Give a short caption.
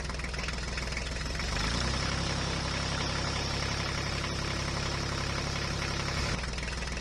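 A tractor engine sound running steadily.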